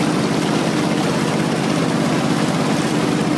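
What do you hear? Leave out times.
Small river boat's engine running steadily at an even pitch, heard from aboard, over a constant hiss of water rushing past the hull.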